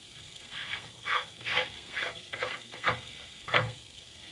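Short metallic scrapes and clicks as the retaining nut on a faucet valve stem is loosened with a crescent wrench and then unscrewed by hand: about ten brief scrapes at uneven intervals.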